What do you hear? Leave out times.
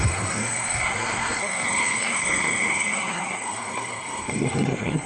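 Electric motor and propeller of an RC aerobatic model plane whining.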